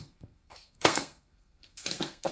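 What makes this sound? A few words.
mahjong tiles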